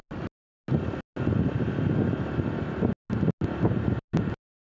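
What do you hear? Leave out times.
Vehicle engine running and pulling away from a standstill, with rising road and wind noise as it picks up speed.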